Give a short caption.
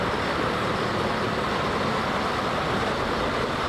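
A boat engine running steadily under an even, constant wash of noise.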